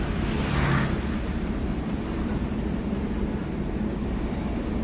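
Engine drone and road noise heard from inside the cab of an old small van while it is being driven: a steady low hum under an even rush of noise.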